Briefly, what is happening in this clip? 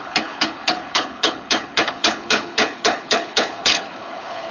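Rapid metal-on-metal hammer blows on a long screwdriver set against a stuck tooth on a stump grinder's cutter wheel, driving the wedged tooth out of its pocket.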